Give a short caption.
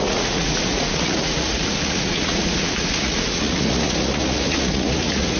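Steady rain falling.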